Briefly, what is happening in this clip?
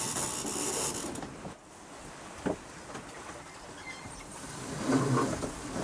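Wind and sea noise aboard a sailboat under way, with gusts buffeting the microphone and occasional knocks and rustles of deck gear as the whisker pole is moved across for a gybe.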